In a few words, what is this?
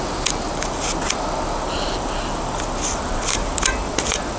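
clicks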